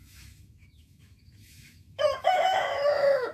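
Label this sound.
chicken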